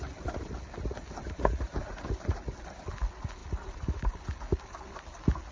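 Young racing pigeons on a landing board making irregular taps and knocks as they hop, peck and land, mixed with the flutter of wings flapping.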